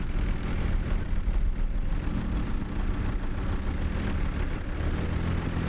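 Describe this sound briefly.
Farm tractor's diesel engine running steadily under load as it pulls a plough through stubble, its engine note shifting a little now and then.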